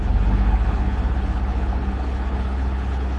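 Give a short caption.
Car engine running steadily at low revs as a small car drives off.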